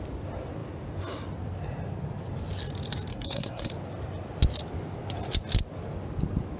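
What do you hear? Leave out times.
Metal clinking and jangling of via ferrata carabiners and climbing gear, in a few short clusters of sharp clicks.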